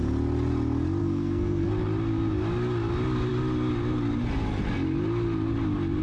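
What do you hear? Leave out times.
Motorcycle engine running loud and continuously over a rough dirt trail.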